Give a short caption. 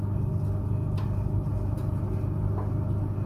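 Electric oven running with a steady low hum from its fan motor, with a few faint clicks.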